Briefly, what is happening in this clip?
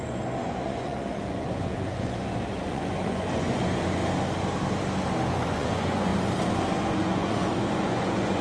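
Madvac 101-D sidewalk litter vacuum running steadily.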